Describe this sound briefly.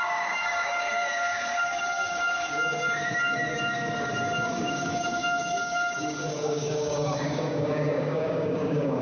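Basketball game in an echoing sports hall: the ball bouncing on the wooden court, with players' shouts.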